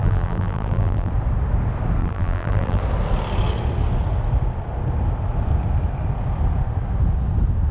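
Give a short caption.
A car driving: a steady low rumble of road and engine noise.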